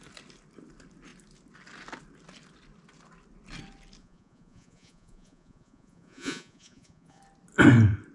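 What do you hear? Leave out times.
A person chewing and biting crunchy food close to the microphone.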